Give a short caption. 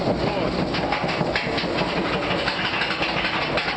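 Boat on a water-ride lift hill being hauled up by the lift chain: a steady, dense clatter of many small clicks and rattles as the chain runs up the flume.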